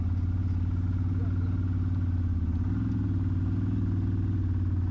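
CFMoto CForce 1000 ATV running under load with a steady low drone as its winch hauls the stuck quad up a steep, muddy slope.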